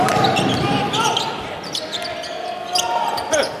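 Basketball dribbled on a hardwood arena court, a few sharp bounces over the steady noise of the crowd.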